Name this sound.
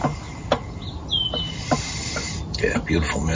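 bird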